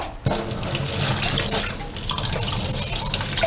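Kitchen tap water running steadily into a stainless steel sink, starting about half a second in.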